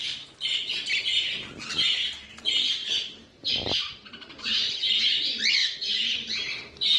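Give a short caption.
A flock of budgerigars chattering and warbling continuously in rapid, overlapping chirps.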